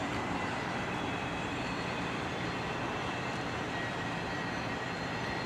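Rear of a CSX intermodal freight train rolling away: a steady rumble of steel wheels on the rails, with a few faint thin high tones above it.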